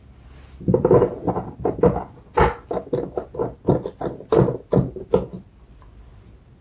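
A quick, uneven run of light taps and clicks from plastic model parts being handled, starting about half a second in, with two sharper clicks among them and stopping a little before the end.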